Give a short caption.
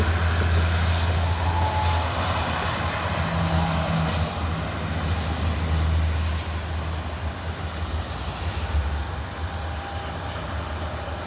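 Highway traffic.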